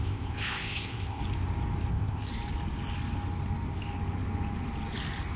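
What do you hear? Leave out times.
Small waves lapping and washing on the gravel riverbank.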